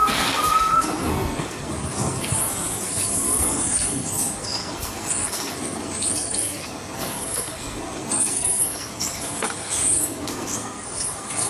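Bolivian squirrel monkeys (Saimiri boliviensis) calling, many short, very high chirps one after another. A steady, slightly rising whistled note sounds for about a second and a half near the start.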